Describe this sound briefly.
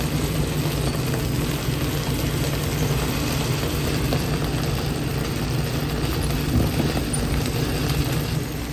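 Beans stewed with chorizo cooking in a frying pan on the stove: a faint, steady bubbling sizzle over a low hum.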